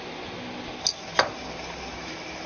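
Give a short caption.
Kitchen knife cutting through small eggplant onto a plastic cutting board, with other kitchenware clattering: a dozen or so short, sharp knocks and clicks at irregular intervals.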